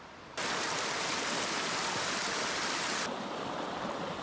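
Shallow stream rushing over rocks, a loud, even rush of water that cuts in suddenly about half a second in, after a quieter steady hiss.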